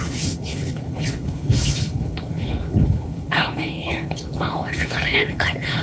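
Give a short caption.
A girl whispering softly to herself.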